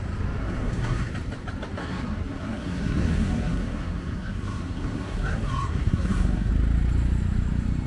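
City street traffic: motorbike and tuk-tuk engines running and passing close by, a steady low rumble that swells and fades as vehicles go past.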